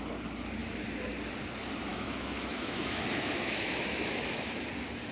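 Small sea waves washing steadily onto a flat rocky shore, with a low wind rumble on the microphone.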